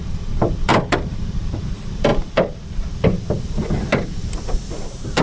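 Magnets sewn into a mesh window screen snapping onto a vehicle's steel door: a series of sharp clicks, about nine, several in close pairs, over a steady low rumble.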